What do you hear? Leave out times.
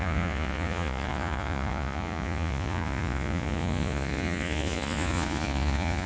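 Steady engine noise with a low hum.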